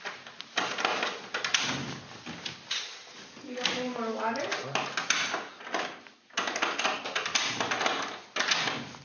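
Metal lever handle of a wooden door being worked over and over, the latch clicking and knocking repeatedly.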